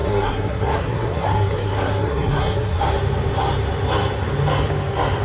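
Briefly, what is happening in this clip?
Sound-fitted O gauge model pannier tank locomotive chuffing steadily as it runs.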